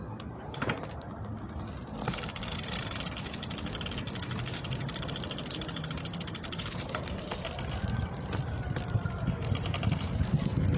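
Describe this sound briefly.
KhVZ Sputnik bicycle being ridden over rough asphalt: tyre noise and rattle from the bike.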